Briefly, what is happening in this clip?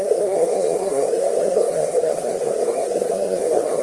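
Flowing stream water heard underwater through a GoPro's waterproof housing: a steady, dull rush with little high sound.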